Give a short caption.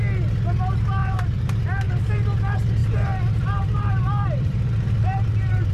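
A demolition-derby truck's engine running steadily, heard from inside the stripped cab.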